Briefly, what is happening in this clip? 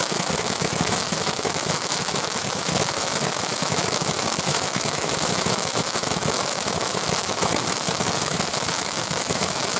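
Fireworks batteries (cakes) firing fanned volleys of stars in quick succession: a steady dense crackle and hiss packed with rapid small pops.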